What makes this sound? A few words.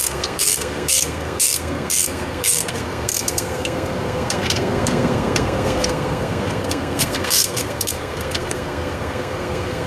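ratchet wrench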